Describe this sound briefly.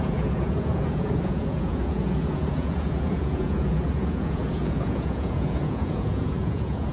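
Boat engine running steadily with a constant low hum.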